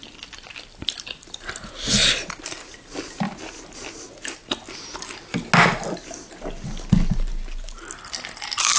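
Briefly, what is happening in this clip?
Close-miked eating.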